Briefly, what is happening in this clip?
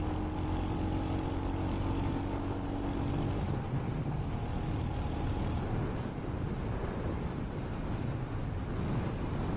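Royal Enfield Hunter 350 motorcycle on the move at a steady pace, its single-cylinder engine running under a steady rush of wind on the microphone.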